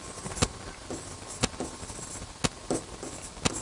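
A clock ticking steadily about once a second, with fainter small taps and rustles in between.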